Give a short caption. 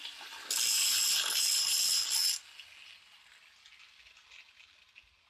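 Angle grinder cutting into the steel of an adjustable wrench held in a vise.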